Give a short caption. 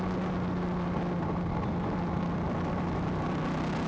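Kawasaki ER-5's parallel-twin engine running at road speed under steady throttle, mixed with wind rushing over the bike-mounted microphone.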